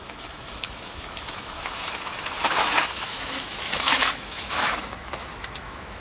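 Mountain-bike tyres rolling over rough, loose ground, with a steady crunching rustle, scattered small clicks and rattles, and three louder surges about two and a half, three and a half and four and a half seconds in.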